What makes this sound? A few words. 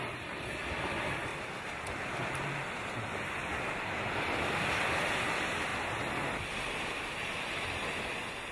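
wind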